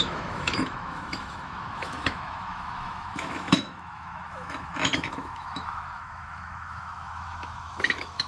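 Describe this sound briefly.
Glass bottles clinking against one another as they are handled and sorted: about ten sharp, irregular clinks over a steady background hum.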